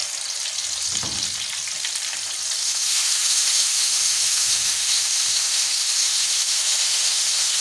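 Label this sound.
frying food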